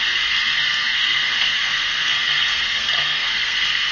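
Steady recording hiss with a few very faint light ticks.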